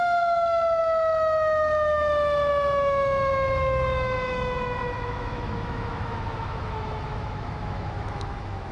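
Fire engine siren on a 2018 Spartan Gladiator pumper, falling in pitch in one long, slow wail that grows fainter as the truck pulls away, over the low rumble of the truck's engine.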